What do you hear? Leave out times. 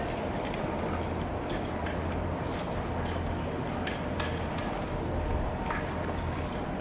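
Outdoor ambience: a steady low background rumble with faint, indistinct voices and light scattered ticks.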